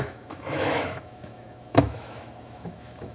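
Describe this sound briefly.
Rummaging through kitchen cupboards: scattered knocks and clatters of items being moved.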